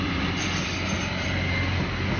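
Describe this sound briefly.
3000/3100 class diesel railcars running through a station, their engines and wheels growing louder as a train passes close.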